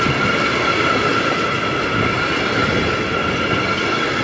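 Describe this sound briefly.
A freight train of empty container flat wagons rolling past over the rails, with a steady high-pitched squeal over the rolling noise.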